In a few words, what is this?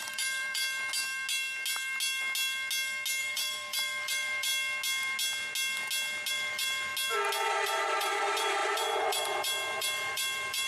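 crossing bell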